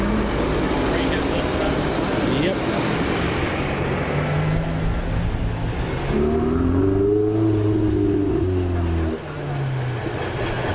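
Traffic rumble as a bus passes, then a Ferrari 488's twin-turbo V8 accelerates away. About six seconds in, its pitch climbs for a couple of seconds and falls again, and it drops away just after.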